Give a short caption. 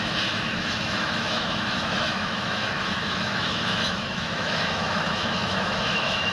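Challenger MT775E rubber-tracked tractor's diesel engine running steadily under load, pulling a ten-furrow reversible plough through stubble.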